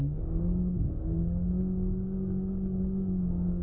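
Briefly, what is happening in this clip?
Car engine heard from inside the cabin while driven hard, running at high revs for long stretches, with its pitch dropping and climbing back several times as it lifts and shifts.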